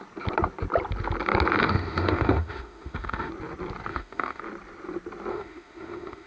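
Lake water sloshing and splashing around a speargun-mounted camera riding at the surface. It is louder and choppier for the first couple of seconds, then settles into fainter lapping.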